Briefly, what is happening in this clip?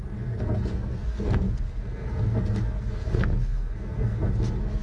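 A sweep-oar rowing eight under way at racing pace.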